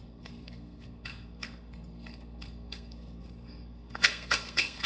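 A deck of tarot cards being shuffled by hand: soft, scattered card clicks at first, then from about four seconds in a run of sharp card snaps, about four a second.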